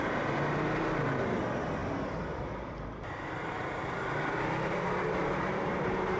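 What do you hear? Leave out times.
Land Rover Discovery II engine working hard under load, pulling the 4x4 up a steep muddy climb.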